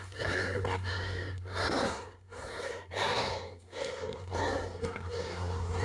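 A hiker breathing hard while climbing a steep trail: several heavy, noisy breaths about every second and a half, with a few footsteps on loose dirt and gravel.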